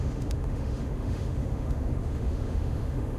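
Steady low rumble of a moving car heard from inside the cabin, with a faint short beep right at the start.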